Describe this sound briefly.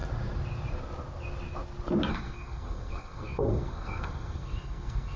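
A few sharp knocks, the first the loudest, as billiard balls are handled and set down on the pool table. Small birds chirp faintly throughout.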